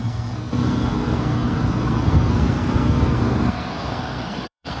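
A steady engine drone that comes in about a second in and fades after about three and a half seconds, over rough wind noise on the microphone. The sound cuts out completely for a split second near the end.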